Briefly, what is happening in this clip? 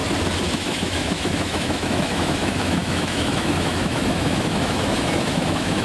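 A Norfolk Southern freight locomotive's air horn sounds at close range.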